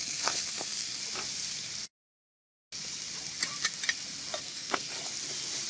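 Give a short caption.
Oil sizzling steadily in a frying pan as dried red chillies and garlic fry, with the clicks and scrapes of a metal spatula stirring against the pan.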